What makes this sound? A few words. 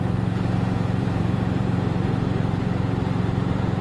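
engine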